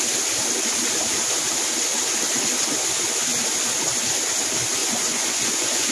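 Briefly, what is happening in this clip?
Partly frozen waterfall, its water still pouring down behind and through the ice curtain in a steady, even rush.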